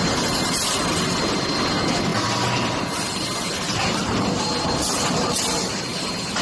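Automatic bolt-head hot forging line running: a mechanical forging press and its transfer arms make a steady loud clatter, broken by a handful of sharp metal clanks as the press strikes the red-hot blanks.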